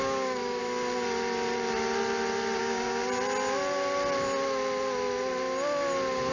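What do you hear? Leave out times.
Panda 280 racing quadcopter's four T-Motor 1804 brushless motors and propellers whining steadily, heard close up from a camera on the frame.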